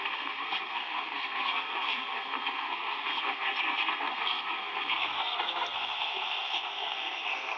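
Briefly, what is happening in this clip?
Weak AM broadcast from WWL 870 playing through a small portable radio's speaker: a voice reading the Emergency Alert System flash flood warning, half-buried in static and hiss.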